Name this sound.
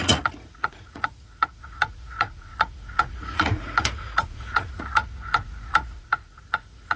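time bomb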